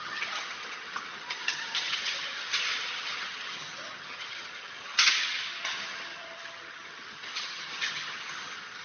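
Ice hockey play in an indoor rink: skates scraping and sticks clicking on the ice, with one loud, sharp crack about five seconds in that rings on in the arena's echo.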